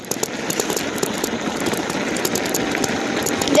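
Bicycle rolling over a rough, bumpy road: a steady tyre rumble with many small irregular rattles and knocks as the bike and the handheld phone jolt.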